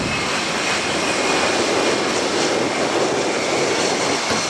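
Embraer Legacy 600 business jet passing close on its landing flare, its twin Rolls-Royce AE3007 turbofans making steady jet noise with a faint high whine.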